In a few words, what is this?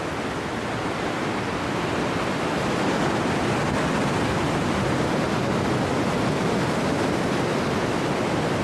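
ocean surf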